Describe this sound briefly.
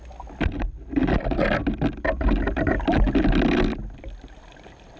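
Underwater sound through a camera housing: scattered sharp clicks and knocks throughout.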